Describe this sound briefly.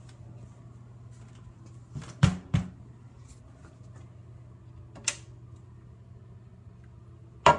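A restroom fixture flushing.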